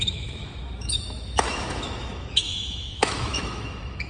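Badminton doubles rally: rackets strike the shuttlecock about six times, sharp cracks half a second to a second apart, with short high squeaks of court shoes on the hall floor between the shots.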